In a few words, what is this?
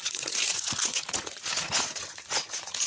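plastic wrapping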